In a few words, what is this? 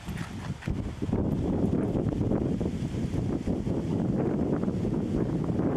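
ambient noise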